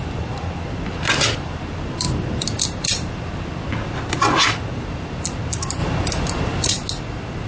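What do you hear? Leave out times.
Small magnetic balls clicking and snapping together as they are placed and built up, in scattered sharp clicks.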